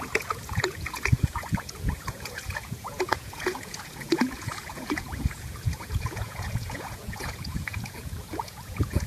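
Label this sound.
water splashing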